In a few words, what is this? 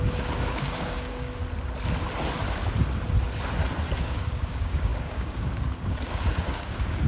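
waves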